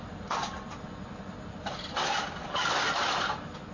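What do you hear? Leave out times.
Scrap computer motherboards clattering and knocking against each other as they are pulled out of a woven plastic sack and handled, with the sack rustling. Irregular knocks, scrapes and a few sharp clacks.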